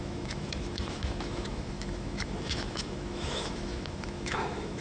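Fabric shears snipping loose thread ends off a sewn cotton bow: faint, irregular snips and clicks, with a couple of soft rustles as the fabric is handled.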